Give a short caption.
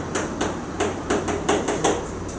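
Chalk tapping and scratching on a blackboard as an equation is written out.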